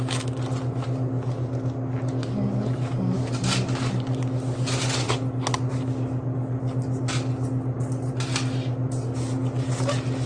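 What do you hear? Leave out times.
A steady low hum throughout, with scattered clicks, taps and rustles from a phone and a wallet being handled on a counter close to the microphone.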